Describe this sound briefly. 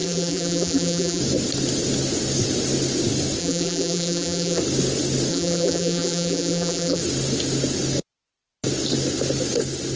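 A lioness crunching through the shell of a small leopard tortoise with her canines and incisors: irregular sharp cracks and crunches over a steady hiss.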